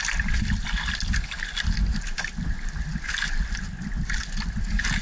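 Gill net rustling and brief splashy knocks on the deck of a small fishing boat as a small tuna is worked free of the net, four short bursts in all, over a steady low rumble.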